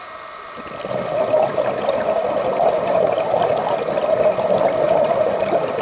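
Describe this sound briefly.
Scuba diver's regulator breathing underwater: two long bursts of exhaled bubbles gurgling past the camera.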